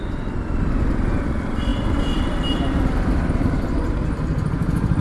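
Hero Destini 125 scooter on the move, its air-cooled single-cylinder four-stroke engine running steadily under wind rushing over the rider's microphone.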